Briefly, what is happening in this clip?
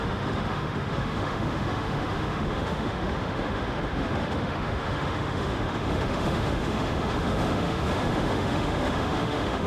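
Triumph Speedmaster parallel-twin motorcycle riding at road speed, its engine running under heavy wind rush on the bike-mounted camera's microphone.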